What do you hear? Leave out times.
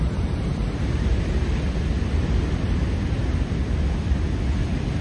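Heavy storm surf breaking along the shore and around a pier, a steady low rumble of crashing water mixed with wind buffeting the microphone.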